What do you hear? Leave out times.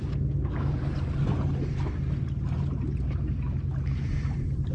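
Boat engine running steadily with a low hum, under a wash of wind and water noise.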